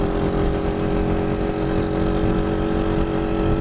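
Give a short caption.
Freshly overhauled Yamaha SRX engine running at a steady cruising speed, over a constant rush of wind and road noise.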